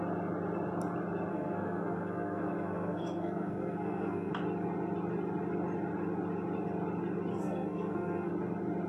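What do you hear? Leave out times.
Microwave oven running: a steady electrical hum with fan noise while it melts a plastic tub of jelly soap base. Two or three faint ticks sound over the hum.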